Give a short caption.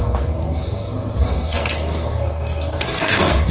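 Hand-soldering on a TV circuit board with a soldering iron.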